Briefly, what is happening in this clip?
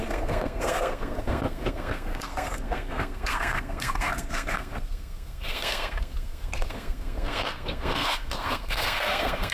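Close-miked crunching and chewing of mouthfuls of powdery frozen ice (freezer frost and flavoured shaved ice): a dense crackle of many small crunches, coming in bursts.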